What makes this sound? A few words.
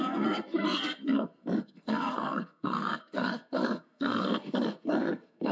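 wild boar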